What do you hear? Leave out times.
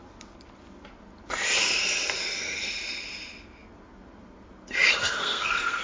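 A woman taking slow, deep breaths.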